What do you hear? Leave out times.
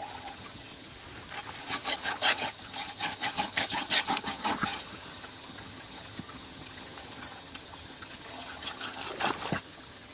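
Steady high-pitched insect chorus, with a knife working a whole fish on a wooden board.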